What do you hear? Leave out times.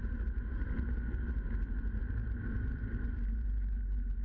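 Snowmobile engine and track running steadily at speed, heard from a camera mounted on the machine's own hood.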